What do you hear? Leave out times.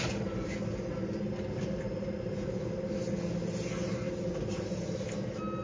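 JCB loader's diesel engine running steadily, heard from inside the cab.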